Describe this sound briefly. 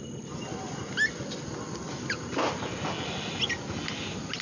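Small birds chirping: many short, sharp high chirps and a few short falling whistles scattered irregularly, over a faint steady high-pitched whine.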